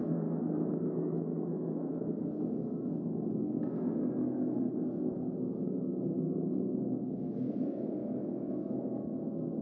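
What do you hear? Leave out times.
A 40-inch Mother Tesla gong played continuously with soft fluffy mallets: a dense, sustained wash of many overlapping ringing tones.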